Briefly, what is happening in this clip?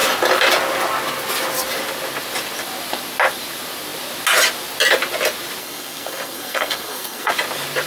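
Light, irregular knocks and clicks of wooden frame boards and a steel square being set down and shifted on plywood, about six sharp taps in all.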